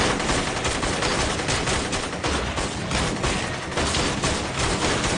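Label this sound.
gunfire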